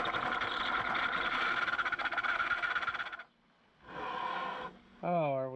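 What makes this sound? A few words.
drill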